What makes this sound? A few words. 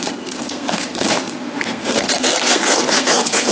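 paper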